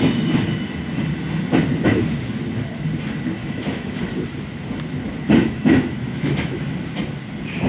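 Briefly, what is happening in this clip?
A Kintetsu express train pulls out from the next track: its wheels clack over the rail joints over a low rumble.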